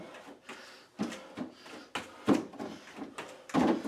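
Bare feet thudding on and off an aerobic step platform in quick, uneven steps, about two footfalls a second.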